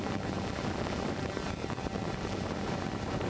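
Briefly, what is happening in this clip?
Steady, unchanging hum and whir of a camera drone's motors and propellers in flight, mixed with wind noise on the microphone.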